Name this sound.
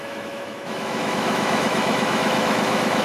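crane truck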